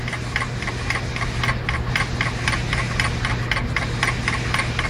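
Rapid, even ticking at about five clicks a second over a low steady hum, from a magnetic stirrer spinning its stir bar in a glass beaker during a titration.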